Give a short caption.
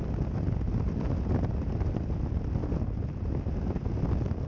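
Steady, loud wind rushing over a helmet-mounted camera microphone on a BMW R1200GS Adventure motorcycle cruising at highway speed, with the bike's running and road noise low underneath.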